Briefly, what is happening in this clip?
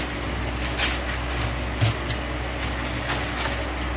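Hands rubbing seasoning into a raw turkey leg, a faint scatter of short clicks and rustles from the meat and the paper and foil lining the pan.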